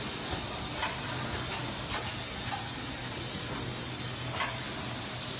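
Horizontal flow-wrap packing machine running as it wraps stacks of paper cups in plastic film: a steady mechanical hum with a faint high whine, broken by sharp clicks at uneven intervals, about half a second to two seconds apart.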